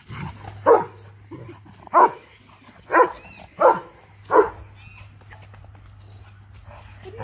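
A dog barking five times in the first half, one short sharp bark roughly every second, then stopping.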